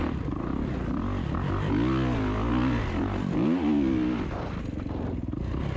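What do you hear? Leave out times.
Kawasaki dirt bike engine heard from on board, revving up and down repeatedly as the throttle is worked along a dirt trail.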